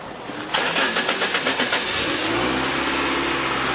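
A car engine being cranked by its starter, a fast chugging for about a second and a half, then catching and settling into a steady idle.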